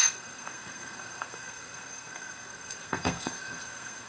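Light clicks of hard model-kit parts being handled and fitted together as a round lid is set onto a scale-model engine block: one sharp click just after the start, then two or three more close together about three seconds in.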